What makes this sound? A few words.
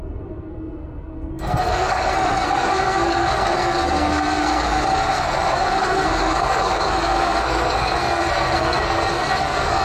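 stabilizer motor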